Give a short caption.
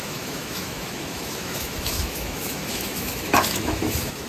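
Steady rushing background noise with light footsteps on wet grass.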